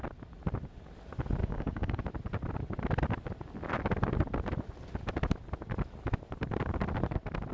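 A 4x4 driving over a rough, overgrown dirt track with the windows open: low rumble from the engine and tyres, wind buffeting the microphone, and frequent short knocks and rattles as the vehicle jolts over bumps. It eases briefly about half a second in, then picks up again.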